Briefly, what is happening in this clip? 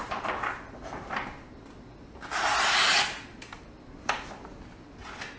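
Folding knife blade slicing through a sheet of paper in about a dozen separate strokes, each a short papery rasp, some quick and some drawn out.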